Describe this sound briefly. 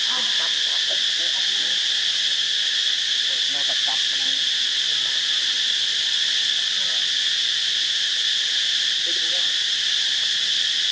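Steady, high-pitched insect chorus droning without a break, with faint short sounds scattered beneath it.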